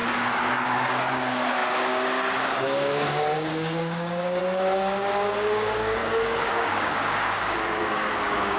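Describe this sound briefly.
Sports car engines accelerating hard one after another, over steady road noise.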